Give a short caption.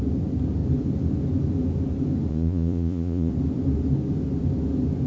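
A steady low hum with some rumble, even throughout, with no distinct events.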